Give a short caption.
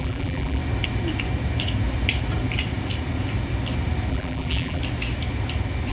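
Steady low room hum with a faint high whine throughout, over scattered light ticks and soft clicks from kittens batting a ball on a wire toy across a rug.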